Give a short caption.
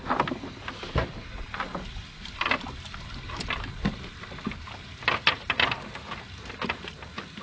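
Cast net full of small live baitfish lifted from the water and emptied into a bucket: irregular splashes and patters of water streaming off the mesh.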